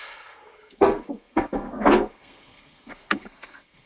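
Handling knocks and clunks as a webcam laptop is moved around a kitchen: a short fading rustle, then about five sharp bumps over the next few seconds.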